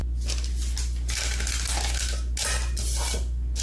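Spatula folding airy chiffon batter in a glass bowl: a run of irregular soft, wet swishing and scraping strokes, over a steady low hum.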